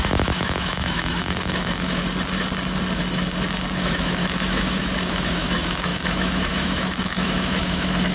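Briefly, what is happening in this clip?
MerCruiser 4.3 L V6 running with an adjustable spark tester sparking across its wide gap on the new Delco EST ignition, a steady high-pitched electrical hiss and buzz, the "electromagnetic noise" of the arc, over a steady engine hum.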